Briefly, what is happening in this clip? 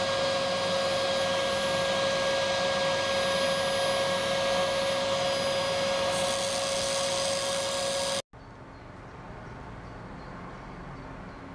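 Vacuum pump running steadily for suction filtration through a Büchner funnel.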